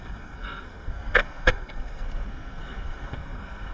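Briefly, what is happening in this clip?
Wind rumbling on the microphone and sea water sloshing around a camera held at the water's surface.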